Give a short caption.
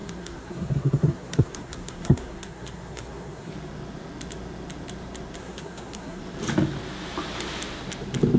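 Omega Seamaster Professional's dive bezel being turned by hand, ratcheting in runs of faint, quick clicks.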